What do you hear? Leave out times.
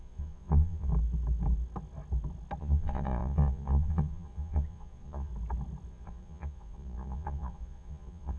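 Irregular knocks, clicks and water slaps on a plastic fishing kayak's hull during a fight with a hooked fish, over a low wind rumble on the microphone.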